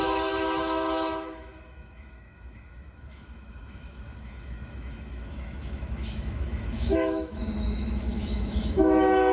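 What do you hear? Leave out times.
Union Pacific freight locomotive's horn sounding the grade-crossing signal: two long blasts, a short one and a final long one, as the train approaches.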